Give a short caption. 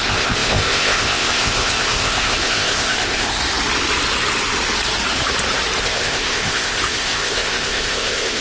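Steady rush of running water.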